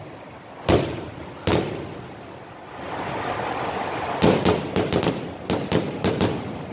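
Aerial fireworks going off: two loud bangs a little under a second apart, then a rising rush and a rapid run of crackling reports about halfway through.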